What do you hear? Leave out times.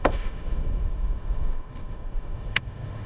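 Low, fluctuating rumble of wind and choppy water around an open fishing boat.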